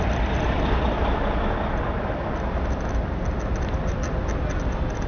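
Steady street noise heard while riding a scooter through city traffic: a continuous rumble of road and traffic, heaviest in the low end, with a faint high ticking that comes and goes.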